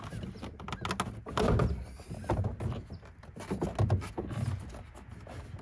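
Plastic air intake duct of a 2015 Chevy Tahoe being worked loose from the throttle body and lifted off the engine: a series of plastic knocks and clunks, the loudest a little under two seconds in.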